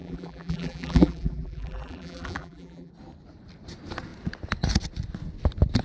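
Irregular crunching, scraping and knocking of handling noise: clothing rubbing against a body-worn camera and boots stepping on a wet, sandy creek bank. The sharpest knocks come about a second in and again in a close cluster in the last two seconds.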